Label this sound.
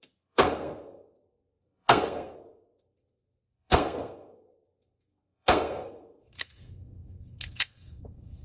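gunshot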